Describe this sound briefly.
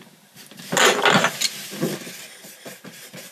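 Metal tools clicking and knocking against a chrome bathtub drain as the new drain is snugged up with a tub drain wrench and pliers.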